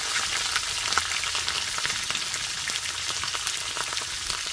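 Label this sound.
frying food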